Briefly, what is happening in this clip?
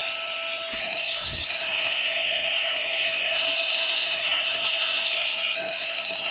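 MIUI mini cordless handheld vacuum cleaner running with a high-pitched motor whine.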